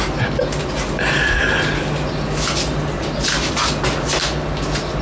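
Scattered light taps and rustles of objects being handled on a counter, over a steady low hum.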